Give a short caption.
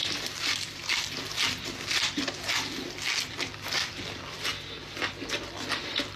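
A person biting and chewing fresh leafy greens and flatbread close to the microphone.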